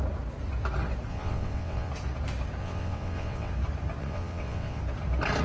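Nissan V10 diesel engine of a fishing boat running steadily at a low rumble. Near the end a quick series of louder sharp bursts rises over it.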